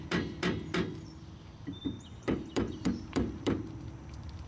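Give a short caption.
Hammer blows on metal, each with a brief ring.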